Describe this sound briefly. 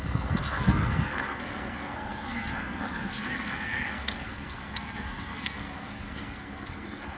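Vehicle driving, heard from inside the cab: a steady low engine and road hum.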